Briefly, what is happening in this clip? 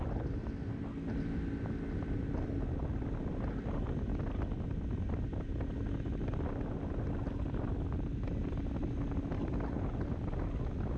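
Barton Volcano 50cc moped engine running steadily while riding at road speed, under heavy wind buffeting on the microphone.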